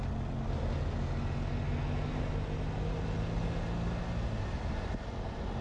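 Motorcycle engine running steadily under way, over a constant rushing noise. The engine note and level dip briefly about four and a half seconds in.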